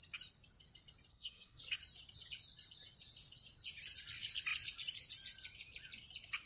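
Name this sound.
insect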